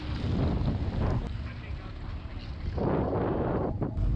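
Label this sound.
boat engine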